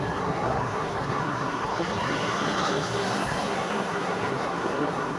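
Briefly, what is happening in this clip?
Steady road and engine noise of a car driving at speed, heard from inside the cabin.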